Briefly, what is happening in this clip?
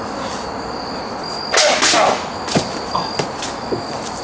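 Crickets chirping in a steady pulsing trill.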